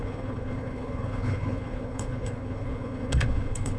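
Computer keyboard keys clicking in a few scattered keystrokes, several of them in the last two seconds and the loudest about three and a half seconds in, over a steady low hum.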